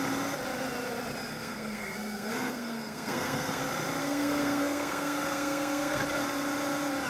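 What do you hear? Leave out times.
Traxxas Slash RC truck's electric motor whining, its pitch rising and falling as the throttle is worked, picked up by a camera mounted on the truck.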